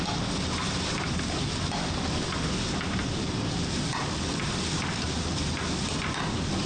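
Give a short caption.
Meat and vegetables sizzling in a wok over a strong gas burner flame, a steady loud hiss over the burner's low rumble. A metal ladle stirring the wok gives a few short scrapes and knocks.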